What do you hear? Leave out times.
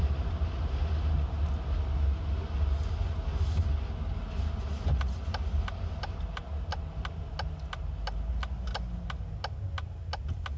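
Steady low engine and road rumble inside a Jeep's cabin while driving.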